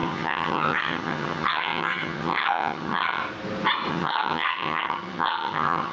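Seven-week-old Great Dane puppies barking and yipping at play, a rapid, uneven string of short, high-pitched barks, several a second.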